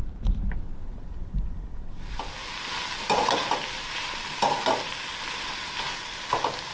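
Sliced chicken sausage sizzling in a steel frying pan on a two-burner camp stove, a steady hiss, with a metal spatula scraping and stirring it in short strokes several times. The sizzle starts about two and a half seconds in, after a stretch of low rumble and light clicks.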